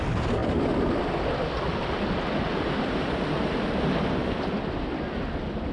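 Sea waves washing and splashing against the large stones of a rock breakwater, a steady rush that swells about half a second in.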